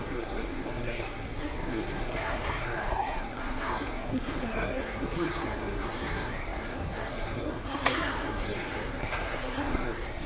Walking through the station, On the platform waiting for the train, Binaural recording, Zoom H6+ Soundman OKM II